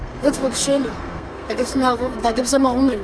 a child explains that wuerzburg is more beautiful than wedding, berlin.
Berlin, Germany, April 2011